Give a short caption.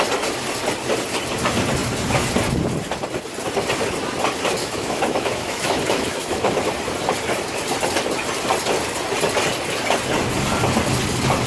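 A moving passenger train heard from aboard.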